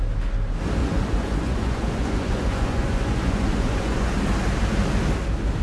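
Water churned up by the ferry's wash rushing and splashing against the hull and pier, a loud steady rush over the low rumble of the ship's engines. The rush sets in about a second in and stops shortly before the end, leaving the engine rumble.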